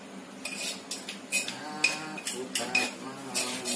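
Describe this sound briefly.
A metal utensil clinking and scraping against metal cookware: a couple of knocks.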